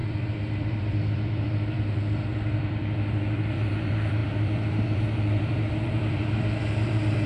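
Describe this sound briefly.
Diesel farm tractor's engine running steadily under load while working the field, growing louder as the tractor comes closer.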